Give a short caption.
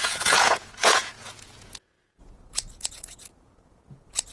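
Bare stranded copper wire crackling and clicking as fingers bend and twist the strands together.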